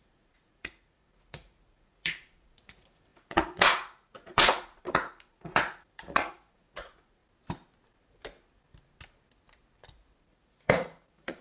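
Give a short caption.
Lego plastic parts clicking and snapping together as a train wheel bogie is assembled by hand: wheels pressed onto axles and plates pressed onto studs. Irregular sharp clicks.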